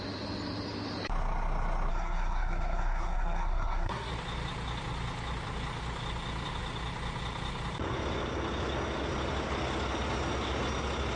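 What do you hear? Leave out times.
Steady heavy-vehicle engine running, changing abruptly in level and tone a few times.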